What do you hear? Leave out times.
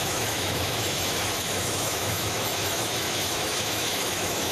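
CH-47JA Chinook tandem-rotor helicopter running on the ground, its twin turboshaft engines and both rotors turning: a loud, steady turbine rush with a low rotor beat underneath.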